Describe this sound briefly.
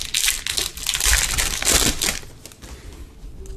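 A trading card pack wrapper torn open and crinkled by hand.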